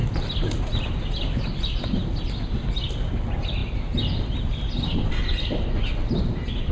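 Hoofbeats of a ridden Arabian mare on soft arena dirt: irregular dull low thuds with no sharp clop. Many short high chirps repeat above them.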